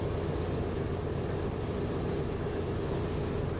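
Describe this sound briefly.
The four Wright R-1820 Cyclone nine-cylinder radial engines of a B-17 Flying Fortress running steadily: a loud, even, unbroken drone heard from inside the fuselage.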